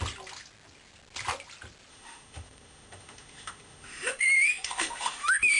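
A few light splashes of bath water, then two loud, high-pitched baby squeals, about four seconds in and again near the end, the second rising and then falling in pitch.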